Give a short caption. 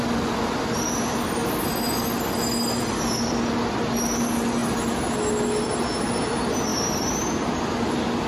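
A stationary 700-series Rail Star shinkansen humming steadily at a station platform, its onboard equipment holding one constant low tone over a bed of platform noise.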